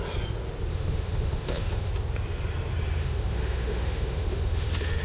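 Handling noise from a leather and Kydex knife sheath being turned in the hand: faint rubbing with one sharp click a little over a second in and a few lighter clicks near the end, over a low steady rumble.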